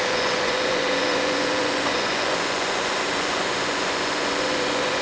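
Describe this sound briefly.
FDM 3D printer running a print.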